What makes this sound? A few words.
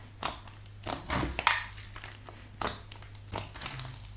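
slime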